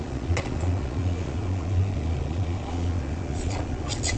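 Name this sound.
coffee distributor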